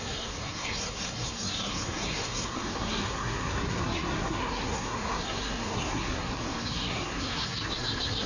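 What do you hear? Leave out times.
Island nature ambience.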